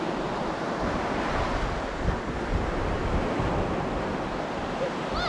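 Sea surf washing onto a beach, with wind buffeting the microphone in a low, gusting rumble.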